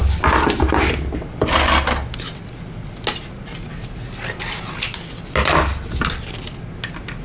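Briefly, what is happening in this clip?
Paper and small crafting tools handled on a desk.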